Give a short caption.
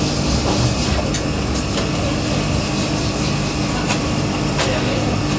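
Steady low machine hum with a few scattered knocks and clatters, typical of a working restaurant kitchen.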